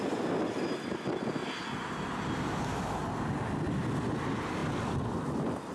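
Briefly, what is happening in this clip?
Cessna Citation CJ2+ business jet's twin Williams FJ44 turbofan engines running as it moves slowly along the runway.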